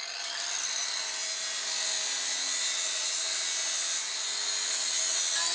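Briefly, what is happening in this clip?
Electric power tool cutting steel: a loud cutting hiss over the motor's whine, the pitch sagging as the tool is pressed into the work and recovering when it eases off.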